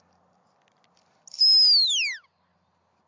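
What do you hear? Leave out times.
Two herding whistle commands to a border collie working sheep: a long falling whistle.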